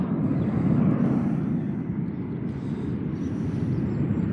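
Jet engines of a military aerobatic formation flying past, a loud, steady low rumble.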